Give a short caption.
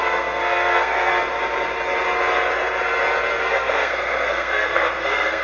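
Sport motorcycle engine running at high revs, held steady at very high road speed and heard from on board.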